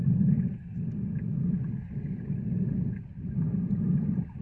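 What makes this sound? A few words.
underwater water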